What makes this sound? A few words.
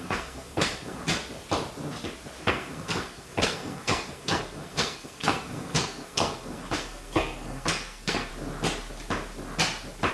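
toe tapping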